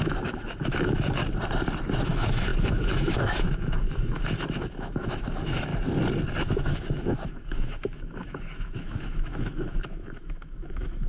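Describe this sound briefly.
Rope and gear being handled close to the microphone on a stand-up paddleboard: irregular rustling and rubbing with scattered small knocks.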